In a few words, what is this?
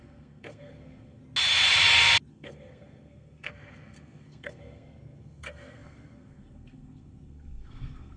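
ticking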